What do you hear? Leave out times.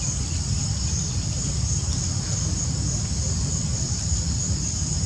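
Steady, high-pitched chorus of insects singing without a break, over a constant low rumble.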